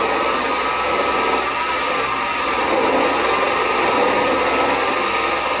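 Vevor MX-S716G variable-speed mini lathe running at about 1,250–1,300 rpm while taking a turning cut on a 2024 aluminum bar, throwing chips. The motor and gears give a steady, busy whine with a slightly wavering pitch.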